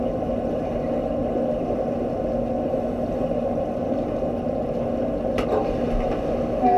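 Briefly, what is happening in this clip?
Steady underwater rumble of a pool during an underwater rugby game, heard through the submerged camera.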